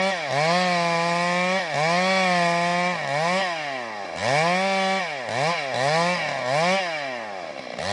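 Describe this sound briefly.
Stihl 382 two-stroke chainsaw running at high revs while rip-cutting a log lengthwise, the chain throwing sawdust. The engine pitch keeps dipping and recovering as the chain bites under load.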